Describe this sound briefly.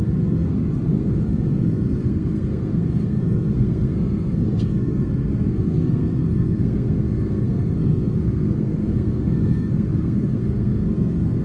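Cabin noise of an Airbus A330-300 climbing out, heard from a window seat beside the wing: the General Electric CF6-80E1 turbofans and the airflow make a steady, loud low rumble, with a few faint steady engine tones above it.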